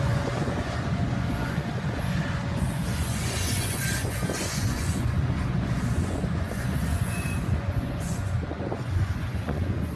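Freight train cars rolling past at speed on steel rails: a loud, continuous rumble and clatter of wheels, with brief high wheel squeals here and there.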